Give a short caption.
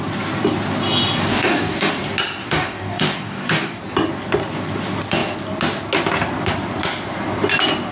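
Cleaver striking mud crab claws on a wooden chopping block to crack the shell.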